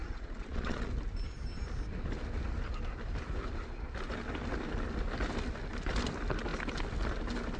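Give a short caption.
Mountain bike descending a rough dirt and stony track: a continuous rumble of tyres and wind buffeting the microphone, broken by frequent clatters and knocks as the bike rattles over stones.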